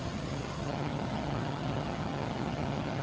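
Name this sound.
waterfall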